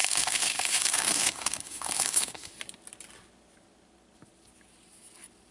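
Wrapper of a 2015-16 SP Authentic hockey card pack crinkling loudly as gloved hands tear it open, dying away after about two and a half seconds into quiet handling of the cards.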